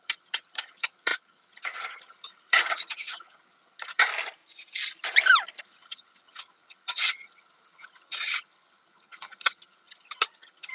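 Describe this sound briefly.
Steel hoe chopping into hard, dry soil.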